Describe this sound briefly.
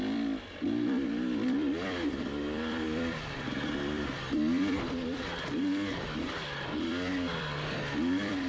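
GasGas EC300 two-stroke dirt bike engine being ridden hard, revving up and down continually with the throttle, its pitch rising and falling and the sound dropping briefly each time the throttle is rolled off.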